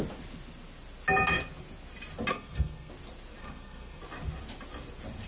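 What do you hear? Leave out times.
Metal clanks and knocks as a heavy-duty steering tie rod and its tie rod ends are handled and threaded together on a wooden workbench.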